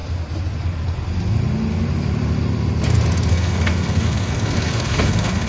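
Komatsu D31P bulldozer's diesel engine running under load, its note rising and strengthening about a second in. A harsher, noisier grinding sound joins it from about two and a half seconds in.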